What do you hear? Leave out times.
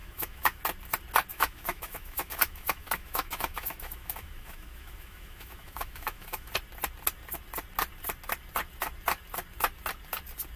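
A tarot deck being shuffled by hand.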